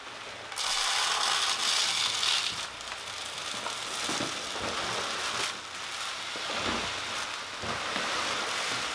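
Chicken feed pellets pouring from a large feed sack into a plastic feed silo: a dense, steady rattling hiss that starts about a second in and is loudest over the next two seconds.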